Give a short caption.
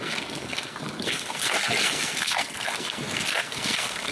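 Shallow river water splashing and sloshing in irregular bursts as hands pull a metal chain through it, with wind buffeting the microphone.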